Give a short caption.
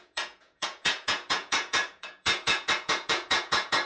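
Hand hammer beating a steel helmet visor on a stake anvil.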